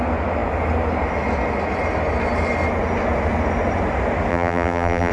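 ET22 electric freight locomotive approaching with a train of container wagons: a steady rumble of the train running on the rails, growing slightly louder as it nears.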